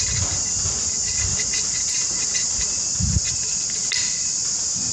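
Steady, high-pitched chirring of insects, with a soft knock a little over three seconds in and a sharp metallic click about four seconds in as hands work the fittings of an engine's aluminium timing cover.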